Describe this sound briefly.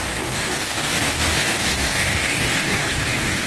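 Heavy rain pouring onto pavement and parked cars, a steady rushing hiss.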